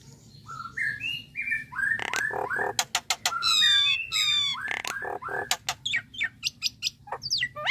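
Common myna calling: a varied run of bending notes, sharp clicks and high whistled phrases, starting about half a second in and ending in a quick series of short rising notes.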